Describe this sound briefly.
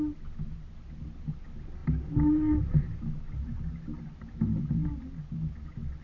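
A small sailboat under way: wind rumbling on the microphone and water rushing along the hull.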